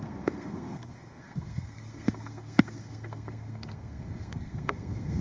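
Gusty wind rumbling on the microphone, with a faint steady low hum in the middle and two sharp ticks about half a second apart.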